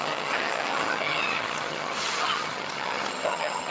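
City street traffic with a double-decker bus passing close. About half a second in, a loud burst of hissing air comes from it, fitting a bus air-brake release, and weaker hisses follow later.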